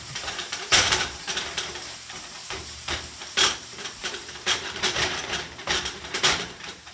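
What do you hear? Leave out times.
Hands pressing and stretching pizza dough on a metal pizza pan on a stovetop: scattered light clicks and knocks of the pan and hands.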